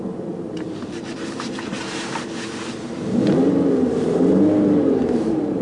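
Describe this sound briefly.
2008 Volkswagen Passat 1.8 TSI's turbocharged four-cylinder petrol engine, in park, dropping back to idle.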